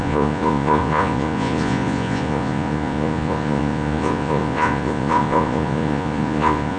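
Wooden spoon stirring and scraping soupy ground meat and stock in a stainless steel stockpot: liquid sloshing, with several sharp knocks of the spoon against the pot.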